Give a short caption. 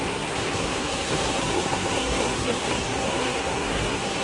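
Steady rush of a rocky river and waterfall.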